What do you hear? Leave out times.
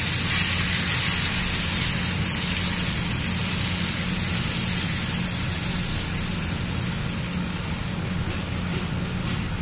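Multigrain dosa batter sizzling on a hot tawa as it is spread.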